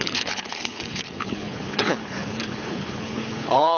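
An SUV driving off-road over rutted sand, heard from inside the cabin: the engine hums steadily under road noise, with several short knocks and rattles as it goes over bumps. Near the end a person's loud shout rises and then falls in pitch.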